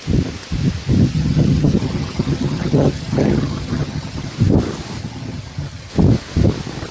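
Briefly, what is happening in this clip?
Wind buffeting a handheld phone's microphone in irregular low gusts, with leaves rustling.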